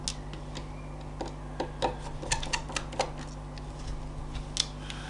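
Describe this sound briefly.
Small clicks and taps of a precision screwdriver working the screws of a tablet's mainboard.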